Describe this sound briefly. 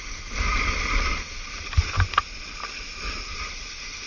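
Sledge sliding fast down a snow slope: a steady rushing scrape of the runners on snow, with wind rumbling on the microphone. A few sharp knocks break in.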